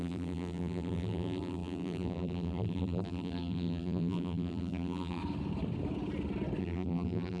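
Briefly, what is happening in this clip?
Cub Cadet 70 garden tractor's engine running hard while pulling a weight sled.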